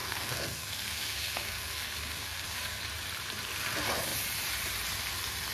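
Dry chicken fry sizzling steadily in an uncovered pan, with a spatula stirring and scraping through it a few times; the thickened masala is starting to stick to the pan.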